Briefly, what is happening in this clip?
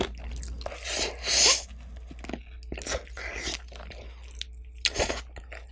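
Close-miked chewing of spicy sauce-coated fried chicken, with wet crunches and mouth clicks throughout.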